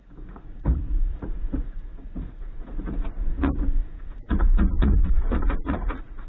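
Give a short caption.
Clicks, knocks and rustling as a pilot moves about and handles things in a small aircraft's cabin with the engine off.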